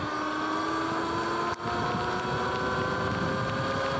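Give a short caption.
Sur-Ron electric dirt bike riding at speed.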